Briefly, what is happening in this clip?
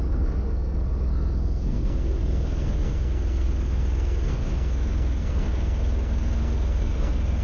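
Van's bank of eight Otis Designs 15-inch subwoofers playing a steady, very deep subsonic bass at full power for a sound-pressure score run, heard from outside the vehicle.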